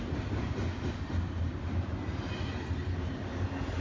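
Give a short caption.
Double-stack intermodal freight cars rolling past at speed.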